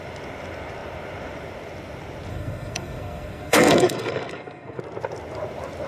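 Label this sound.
bottle bomb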